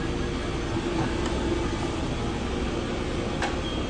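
Steady hum of commercial kitchen equipment and ventilation at a fast-food prep line, with a single sharp click about three and a half seconds in.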